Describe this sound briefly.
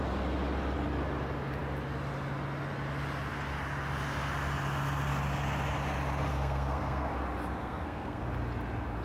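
Distant jet engines of a Boeing 737-400 on final approach.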